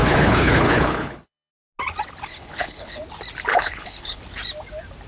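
A safari vehicle's engine idles with a low hum and wind noise, then fades out just under one and a half seconds in. After a brief silence, a quiet bush ambience follows with scattered short bird chirps.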